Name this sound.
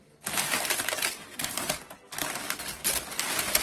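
packing paper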